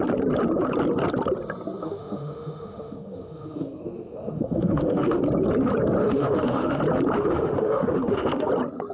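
Scuba diver breathing through a regulator underwater: two long rushes of exhaled bubbles, one at the start and one from about four to eight and a half seconds in, with quieter stretches of inhaling between.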